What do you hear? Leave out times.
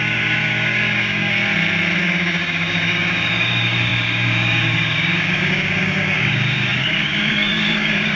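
Quadcopter drone's electric motors and propellers buzzing steadily in flight, heard close up from a camera mounted on the drone.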